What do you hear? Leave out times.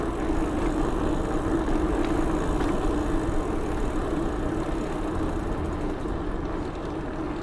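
Steady rolling noise of a BMC mountain bike ridden along a paved street: tyre and drivetrain hum.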